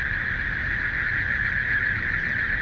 碧湖公園, Taipei City - In the park
In the park, People walking and running, Traffic Sound, Frogs sound
Binaural recordings
Neihu District, Taipei City, Taiwan, 19 March 2014, 19:23